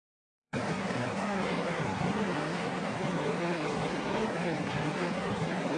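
Silent for most of the first second, then a steady rushing noise of wind and harbour water with no distinct events.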